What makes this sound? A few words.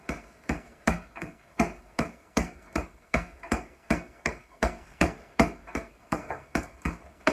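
punching ball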